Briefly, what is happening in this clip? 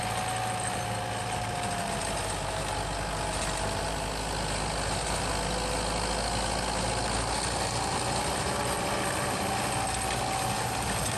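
Kubota M8540 tractor's diesel engine running steadily under load as it pulls a rotary tiller through dry soil, a constant low drone with a faint whine above it.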